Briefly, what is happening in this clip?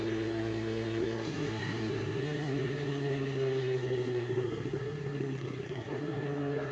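Small single-cylinder four-stroke off-road engine running under throttle while riding. Its pitch climbs steadily.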